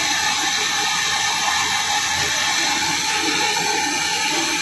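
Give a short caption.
Hand-held gas torch burning with a steady hiss as it heats a copper pipe joint for brazing.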